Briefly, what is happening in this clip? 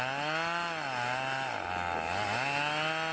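Husqvarna 572XP two-stroke chainsaw cutting through a thick maple log at full throttle, its engine note dipping and recovering as the chain bites and clears.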